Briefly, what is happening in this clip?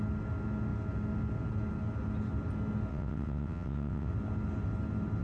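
Steady jet drone heard inside the cabin of a Bombardier CRJ-200 climbing after takeoff, from its two rear-mounted GE CF34 turbofans at climb power. A deep hum with a slow, even throb and a thin steady whine above it.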